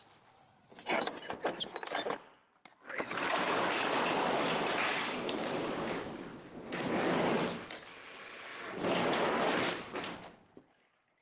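Rear roll-up door of a U-Haul 14-foot box truck being opened: a few clicks and rattles from the latch about a second in, then a long rattling run as the door slides up its tracks, swelling several times before it stops near the end.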